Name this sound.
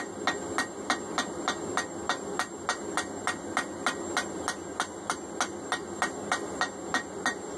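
hammer on anvil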